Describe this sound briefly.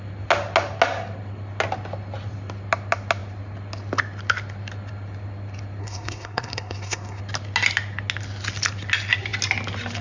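Hands handling small plastic clay tubs and soft modelling clay over a glass dish: a few sharp plastic clicks and taps.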